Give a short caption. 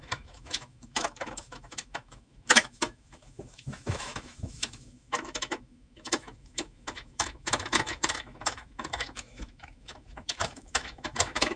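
Irregular small clicks, taps and rattles of hands handling cables and parts inside a desktop PC case, routing a cable past a radiator's fans.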